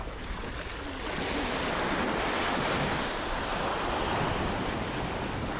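Small Baltic Sea waves washing onto a sandy shore: a steady hiss of surf that swells about one and a half seconds in and eases off again toward the end.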